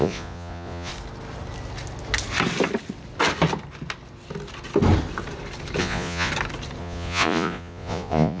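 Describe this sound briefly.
A metal shovel scraping and knocking against the bottom of a plastic wheelbarrow tub as wet compost material is scooped up and dropped into a plastic bin.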